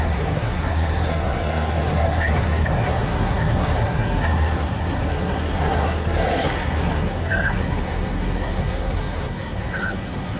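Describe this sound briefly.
European bee-eaters giving short, scattered calls, over a steady low rumble.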